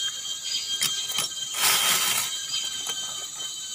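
Steady high-pitched drone of forest insects, with a few short clicks and rustles from fishing gear being handled. The loudest rustle comes about two seconds in.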